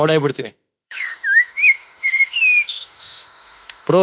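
Birds chirping: a string of short high calls gliding up and down over a faint hiss, starting about a second in after a brief snatch of a man's voice.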